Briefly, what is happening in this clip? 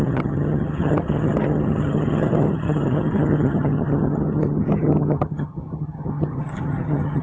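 Steady rushing wind and road noise on the microphone of a vehicle moving along a road, with the vehicle's engine running underneath.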